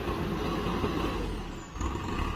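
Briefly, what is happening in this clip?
JCB backhoe loader's diesel engine running under load while the machine digs and moves. The engine note swells and eases with the work.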